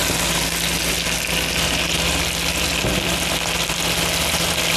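Chicken breasts sizzling steadily in a hot nonstick skillet, with a soft click about three seconds in.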